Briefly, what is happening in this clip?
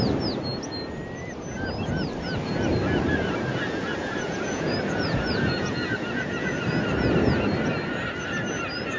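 A flock of birds calling, many short overlapping calls at once, over a steady low background noise.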